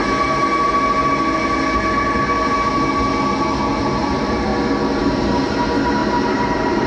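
A steady, dense mechanical drone with several held high tones, like the running noise inside a train, played as the soundtrack of a dance piece.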